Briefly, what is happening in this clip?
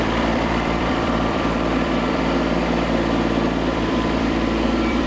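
Motor-vehicle engines running across several edited shots.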